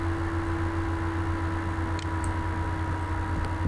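Steady electrical hum and hiss from the recording setup, with a few faint clicks about two seconds in and near the end.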